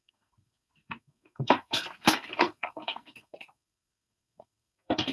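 A run of knocks and rustling bumps, the sound of someone moving about and handling things close to the microphone. The knocks come in a cluster about a second in and a shorter one near the end.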